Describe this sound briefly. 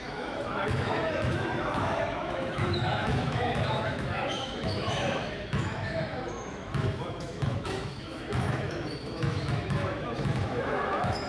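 Basketball game in an echoing gym: a ball bouncing on the hardwood floor, sneakers squeaking in short high chirps, and players and onlookers talking indistinctly.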